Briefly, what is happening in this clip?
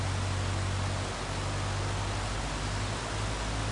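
Cessna 172D's new fuel-injected four-cylinder Continental IO-370 engine run up to full power on the ground.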